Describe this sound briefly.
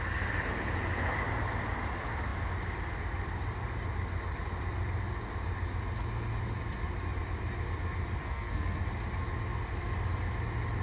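Two CSX Tier 4 diesel-electric locomotives working at full throttle in notch 8 as they approach: a steady, deep engine drone that grows slightly louder.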